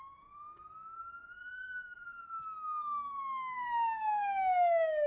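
Police car siren wailing in one slow sweep that rises in pitch and then falls, growing louder as it goes, and cutting off abruptly near the end.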